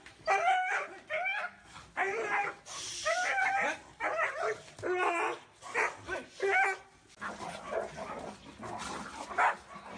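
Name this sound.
dog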